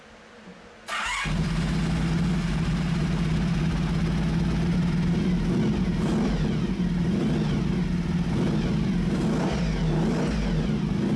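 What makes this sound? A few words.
motorcycle engine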